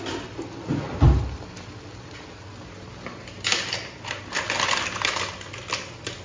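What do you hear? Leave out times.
Raw batik clams (undulated surf clams) tipped from a bowl into a steel wok of sauce.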